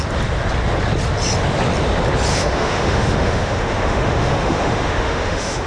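Wind buffeting the microphone over waves washing against rocks: a steady rushing rumble, with a few brief hisses of breaking surf.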